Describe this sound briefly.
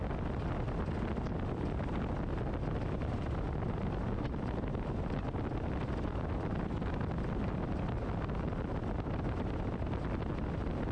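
A 1963 Evinrude Big Twin 40 hp two-stroke twin-cylinder outboard running steadily at planing speed, with the rush of the wake and wind buffeting the microphone. The sound is loud and even throughout.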